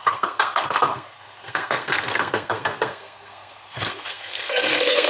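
Coarse dishwasher salt rattling through a plastic funnel into a dishwasher's salt reservoir as the funnel is jiggled up and down: bursts of small clicks and rattles, with a steadier hiss about four and a half seconds in.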